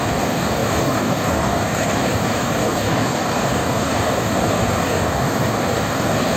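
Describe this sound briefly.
Steady, even rush of floodwater in a swollen, overflowing stream.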